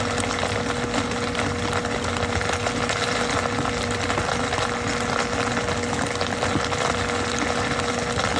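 Steady mechanical hum holding one pitch, with faint scattered clicks.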